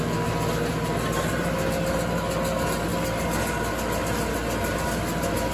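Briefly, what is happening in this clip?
Massey Ferguson tractor engine running steadily while working hay in the field.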